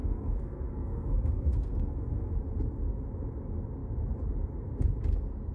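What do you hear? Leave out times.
Steady low rumble of a moving car heard from inside the cabin: tyre and engine noise, with a few faint clicks.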